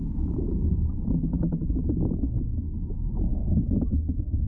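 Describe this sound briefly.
Muffled underwater noise through a submerged camera.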